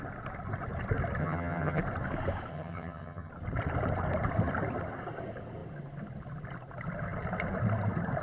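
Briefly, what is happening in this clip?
Scuba regulator breathing heard underwater.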